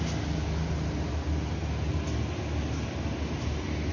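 Generator engine running steadily with a low hum, driving the ropeway because the mains power is out.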